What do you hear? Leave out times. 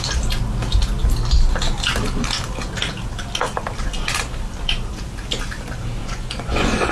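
Eggshell crackling and snapping as a cooked egg is peeled by hand, irregular small cracks and clicks with shell pieces tapping on a plate.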